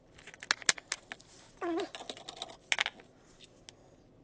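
Scattered sharp clicks and taps of a steel bolt, nut and 3D-printed plastic adapter being handled and fitted together on a wooden table, with a short voiced hum about two seconds in.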